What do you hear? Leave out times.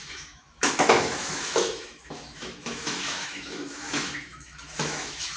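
Wet cloth wiping and scrubbing ceramic wall tiles.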